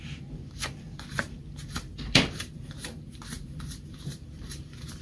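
Magic: The Gathering trading cards being flipped through and set down by hand: a run of light card flicks and snaps, the loudest about two seconds in.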